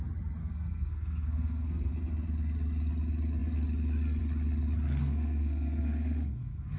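Car engine running loudly at a steady, held speed with a deep drone, then dropping back about six seconds in.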